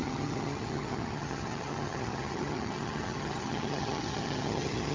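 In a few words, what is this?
excavator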